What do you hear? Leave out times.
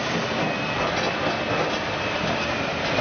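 Liebherr R976 crawler excavator working: its diesel engine runs under load and its hydraulics whine as the bucket digs into rock and soil, with stones scraping and clattering against the steel bucket.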